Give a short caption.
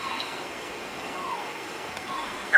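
Bird calls.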